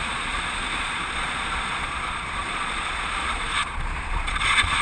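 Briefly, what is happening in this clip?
Airflow in flight rushing over the microphone of a paraglider pilot's camera: a steady hiss.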